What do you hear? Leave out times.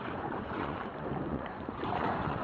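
Strong wind, 35 gusting 55 knots, buffeting the microphone of a waterproof camera on a sea kayak, with waves splashing around the kayak.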